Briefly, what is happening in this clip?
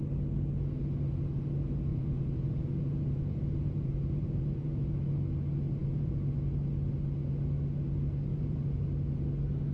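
Steady drone inside a jet airliner's cabin while it taxis slowly with its engines at idle, carrying a low hum that holds one pitch.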